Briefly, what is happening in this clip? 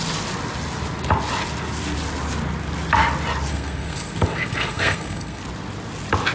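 Long knife cutting through roast meat on a wooden cutting board.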